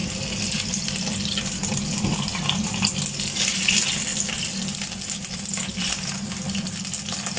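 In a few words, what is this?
frying food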